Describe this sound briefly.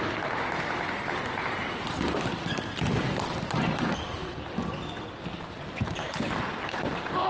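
Table tennis rally.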